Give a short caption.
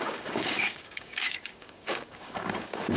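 Rustling, clunks and crunching as camping gear is pulled out of a backpack in a plastic sled, with footsteps crunching in crusted snow.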